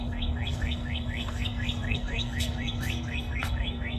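A bird calling a quick, even series of short rising chirps, about five a second, over a steady low hum.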